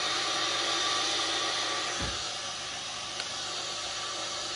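Nutri Ninja personal blender running steadily at full speed, blending water, lemon, cucumber and pineapple into a drink.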